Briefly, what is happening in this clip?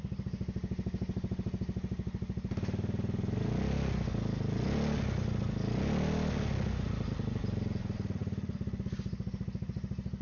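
A 2005 Yamaha Nouvo Z scooter's single-cylinder four-stroke engine running through an R9 Misano aftermarket slip-on silencer.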